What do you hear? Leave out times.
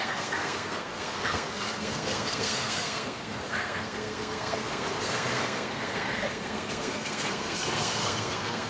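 Double-stack intermodal freight train's well cars rolling past close by: a continuous rumble of steel wheels on rail with clacking and metallic rattling, swelling and dipping in loudness as the cars go by.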